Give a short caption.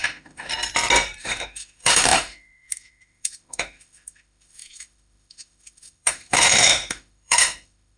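Pieces of rough opal clinking and rattling against one another and against a dish as they are picked up and handled, in a series of short bursts.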